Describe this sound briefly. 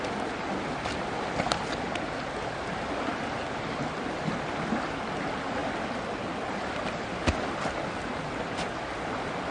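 Flowing river water rushing steadily, with a few sharp clicks.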